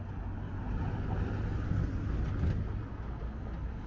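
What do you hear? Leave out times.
City street ambience.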